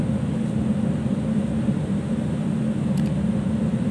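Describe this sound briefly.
Steady low drone of a ship's machinery and ventilation.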